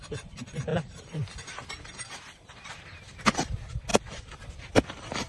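A hoe chopping into dry, sandy earth: four sharp strikes in the second half, with gritty scraping of soil before and between them.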